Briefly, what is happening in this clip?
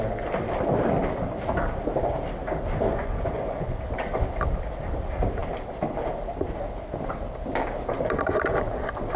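Footsteps of a person walking on grit-covered concrete, with scattered faint knocks and rustles from their gear.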